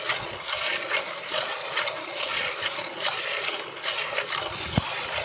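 A thin stream of milk pouring into a half-full aluminium pot, frothing and splashing with a steady hiss.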